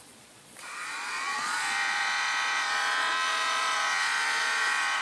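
Remington HC5800 cordless hair clipper switched on about a second in: its motor buzz glides slightly lower in pitch over the first second, then runs steadily.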